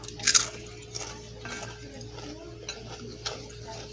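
Close-up chewing of a ham-and-cheese sandwich on a crusty bread roll, with one loud crunch about half a second in and smaller clicks of chewing after it. A steady low hum runs underneath.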